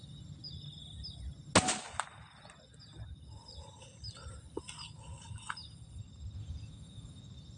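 A single shot from an air rifle firing a 15-grain slug: one sharp crack about one and a half seconds in, the shot that brings down a spotted dove at 72 metres. Crickets and insects trill steadily underneath, with small bird chirps.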